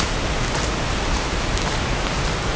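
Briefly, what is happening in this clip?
Wind blowing: a steady rushing noise with a low rumble of wind on the microphone, and a few faint ticks.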